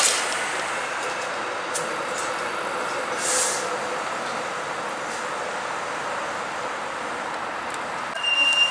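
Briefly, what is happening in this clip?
Toronto streetcar steel wheels squealing on the tight curves of a turning loop.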